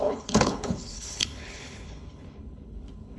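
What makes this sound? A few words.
marker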